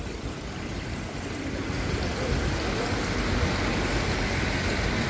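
Steady rushing outdoor street noise with no distinct events, growing louder about two seconds in.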